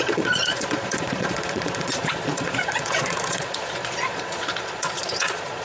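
Utility knife blade scraping and scratching at the plastic diffuser of an IKEA Ledare LED bulb, in small irregular scrapes and clicks. Near the end comes one sharp clack as the knife is put down on the wooden table.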